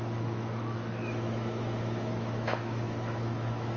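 Steady low mechanical hum, with one short click about two and a half seconds in.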